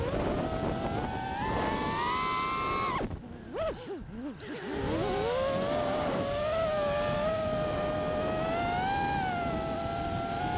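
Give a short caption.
FPV quadcopter's brushless motors whining through the onboard camera, the pitch rising and falling with the throttle.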